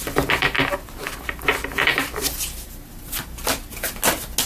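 A deck of Taoist cards being shuffled by hand: quick runs of card flicks about half a second in and again around two seconds, then a few single card snaps.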